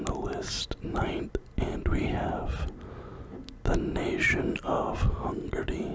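A man whispering, with a pen writing on paper beneath the whisper.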